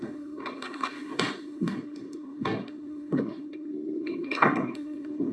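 Dentures clinking against a small glass bowl and clicking wetly as they are pushed into the mouth: a string of irregular sharp clicks, the loudest near the end, over a steady low hum.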